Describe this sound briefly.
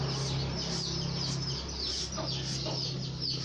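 Chickens clucking.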